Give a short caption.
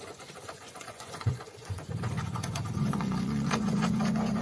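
Metal tongs and a wooden spatula clicking and scraping against an aluminium wok as caramel-coated donuts are turned and lifted out.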